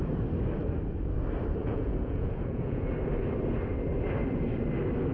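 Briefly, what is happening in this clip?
Jet airliner flying low overhead: a steady, loud rumble.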